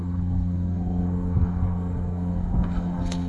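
Steady low hum of a boat motor running, with a short click about three seconds in.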